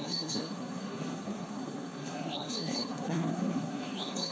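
A small bird calling three times, about two seconds apart: each call a quick rising note followed by two short high notes. A single knock a little past halfway is louder than the calls, over a faint steady hiss.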